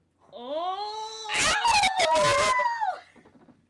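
A girl's long, drawn-out howl: her voice rises in pitch at the start, is held for about two and a half seconds, and is loudest and harsh, distorting, in the middle before it trails off.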